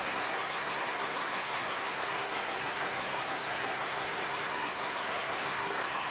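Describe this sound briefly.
Cambodian donut rings deep-frying in a wok of hot oil: a steady sizzling.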